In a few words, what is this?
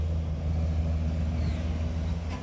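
crane engine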